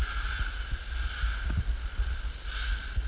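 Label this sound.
footsteps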